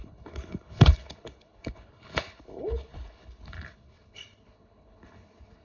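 Knocks, clicks and scuffs of a handheld camera being moved and grabbed while an African grey parrot clambers onto it. The loudest is a thump about a second in, followed by a sharp click a little over a second later and a short low call near three seconds in. After that it goes quiet.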